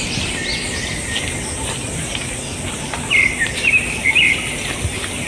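Forest ambience: a steady high insect drone with scattered bird chirps, a quick run of short calls about three seconds in.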